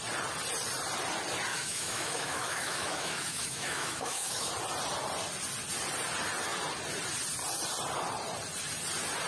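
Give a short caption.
Wet, gritty crumbles of a soaked block being squeezed by hand and dropped back into a plastic tub of water, handful after handful.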